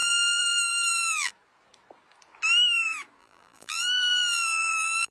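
Kitten meowing three times: two long, high-pitched, steady meows with a shorter one between them, each dropping in pitch as it ends.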